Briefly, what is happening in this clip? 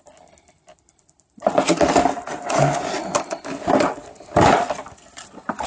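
Stiff clear plastic clamshell packaging being handled and pried open.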